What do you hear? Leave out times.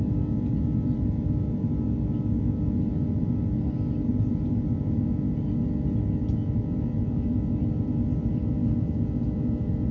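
Airbus A330's Rolls-Royce Trent 700 turbofans heard inside the cabin at reduced climb thrust after take-off: a steady drone with a constant hum and a low rumble.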